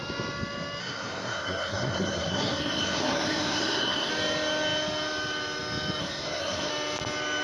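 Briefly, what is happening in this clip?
Engine-powered radio-controlled model helicopter flying, its engine and rotor whine dipping and rising in pitch several times with the throttle.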